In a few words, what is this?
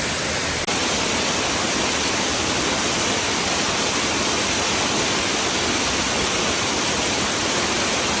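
waterfall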